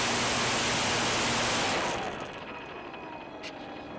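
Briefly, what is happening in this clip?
Apprentice RC plane heard from its onboard camera in flight: heavy wind rush with the motor and propeller running at a steady hum.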